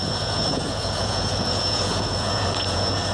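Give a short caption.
Passenger coaches of a departing train rolling slowly past, their wheels clicking over the rail joints over a steady low rumble, with a thin high-pitched wheel squeal held throughout.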